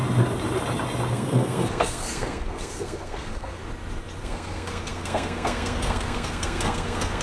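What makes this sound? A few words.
steam locomotive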